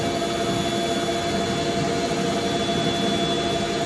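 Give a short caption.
Built-in electric blower of an inflatable bounce house running steadily with a constant hum, filling the vinyl with air.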